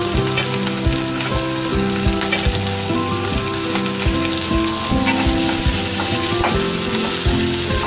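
Chopped onions sizzling in hot oil in a kadai as they are tipped in with green chillies and ginger and stirred, the spatula scraping and clicking against the pan now and then.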